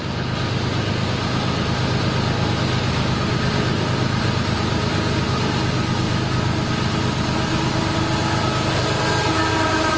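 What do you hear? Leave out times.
CSX diesel freight locomotive running past.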